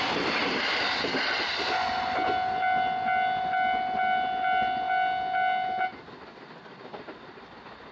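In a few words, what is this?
crossing bell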